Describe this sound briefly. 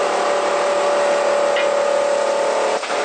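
Toilet roll and kitchen towel production line machinery running: a steady mechanical hum with several held tones, broken by scattered clicks and knocks.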